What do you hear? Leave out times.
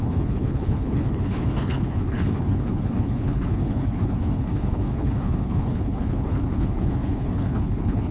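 Pakistan Railways diesel-electric locomotive idling steadily as it stands on a hand-turned turntable.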